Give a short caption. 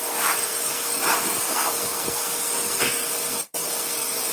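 Dog blow dryer running steadily, a constant rushing of air with a steady whine.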